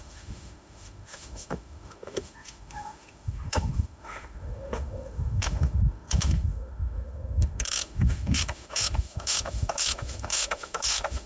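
Socket ratchet clicking as it tightens the oil filter housing cap: a couple of single clicks, then from about two thirds of the way in a steady run of about two clicks a second.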